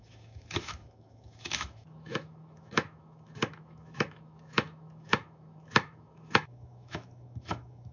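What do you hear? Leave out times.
Chef's knife cutting vegetables on a plastic cutting board. A slicing stroke runs along a long green stalk.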